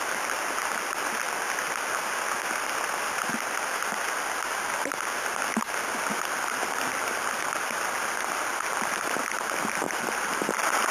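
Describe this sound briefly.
Rain falling, with many separate sharp drop hits over a steady hiss.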